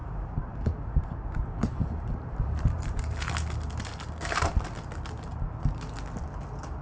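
Foil-lined trading-card pack being torn open, with two crinkling rips of the wrapper about two and a half and four seconds in, amid light clicks and rustles of cards being handled.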